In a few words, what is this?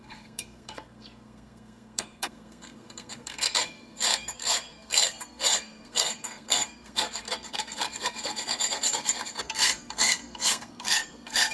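file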